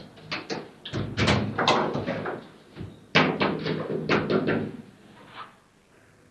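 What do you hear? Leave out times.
Table football being played: quick, irregular clacks and knocks of the ball being struck by the players' figures and hitting the table, along with rods knocking.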